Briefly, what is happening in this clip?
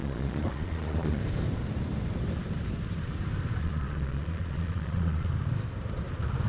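Motorcycle being ridden, its engine under a steady low wind rumble on the rider's microphone.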